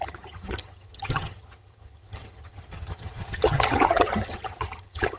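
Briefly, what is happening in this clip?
Canoe paddle strokes in calm water.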